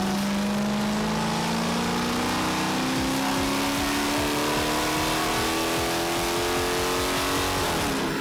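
Dodge Charger's engine at full throttle on a chassis dyno, its pitch climbing smoothly and steadily through one gear for about eight seconds, then dropping near the end as the run ends.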